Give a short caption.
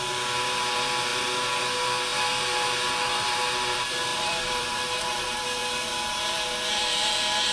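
Soundtrack collage of found sounds altered with EQ and speed changes.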